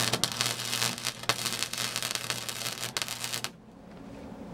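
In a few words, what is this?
welder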